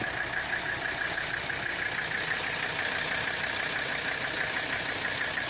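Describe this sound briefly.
An engine running steadily at a fast, even idle, with a steady high tone over it.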